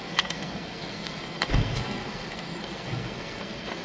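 Handling of a plastic car aircon blower-motor housing and a screwdriver during disassembly: a few light clicks, then a dull thump a little under two seconds in and a softer knock about a second later, over steady background noise.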